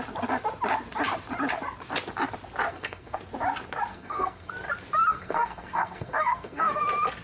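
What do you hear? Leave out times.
Week-old Cane Corso puppies suckling.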